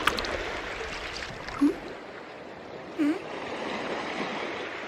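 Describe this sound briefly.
Small waves washing and lapping over sand at the shoreline, with scattered small splashes.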